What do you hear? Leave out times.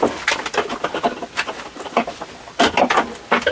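Small clicks, taps and scrapes of hands working at a harpsichord's wooden register and its capstan adjustment screws, in scattered bursts with quiet stretches between.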